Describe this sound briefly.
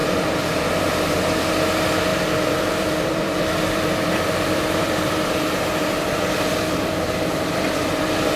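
Engine of a Kershaw rail-mounted tie handler running steadily, with a steady humming tone over it.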